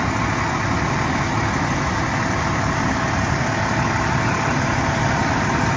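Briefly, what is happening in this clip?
Fire apparatus diesel engines idling steadily.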